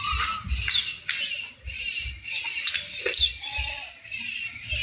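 Many small birds chirping steadily, with quick sharp calls over the top, a few sharp clicks and soft low thuds.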